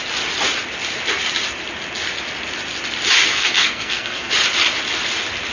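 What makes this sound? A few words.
tissue paper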